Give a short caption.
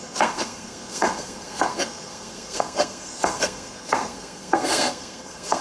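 Kitchen knife slicing a radish on a plastic cutting board.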